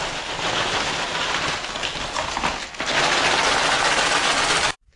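Dry cat food kibble pouring from a plastic bag and rattling onto a sheet of glass. It gets louder and denser a little past halfway, then stops abruptly near the end.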